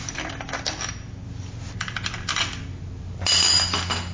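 Small metal clicks and clinks as the oil filter housing's bolts are worked loose by hand on an engine block, with a louder metallic clatter about three and a half seconds in.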